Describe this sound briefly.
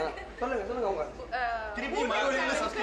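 Several people talking over one another in a large room, with laughter-like chatter and no other distinct sound.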